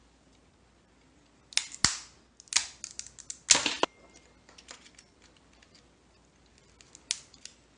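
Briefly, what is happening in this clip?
Brittle objects cracking and snapping as they are squeezed in the jaws of a 3D-printed plastic screw clamp. The sound is irregular sharp cracks and crackles with short pauses between them.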